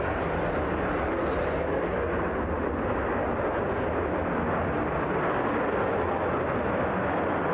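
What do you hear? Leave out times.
Military fighter jet engines running through low passes.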